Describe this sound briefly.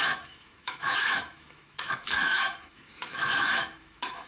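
Flat hand file stroking across a steel tube clamped in a bench vise, smoothing down its dented surface.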